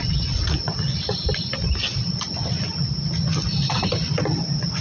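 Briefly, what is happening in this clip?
A steady high-pitched insect drone over outdoor ambience, with scattered short clicks and taps throughout.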